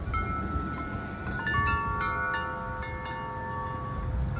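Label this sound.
wind chime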